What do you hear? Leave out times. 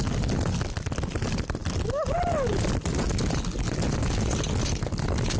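Wind buffeting the microphone and the rumble and rattle of a mountain bike's knobby tyres over a rough dirt trail at speed, loud and steady throughout.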